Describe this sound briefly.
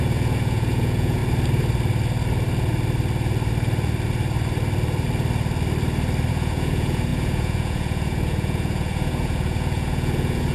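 Towing wakeboard boat's engine running steadily at an even speed, mixed with water rushing and splashing in the wake.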